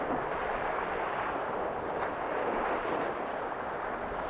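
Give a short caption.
Steady rush of water along the hulls, mixed with wind, on board a Tornado racing catamaran sailing downwind.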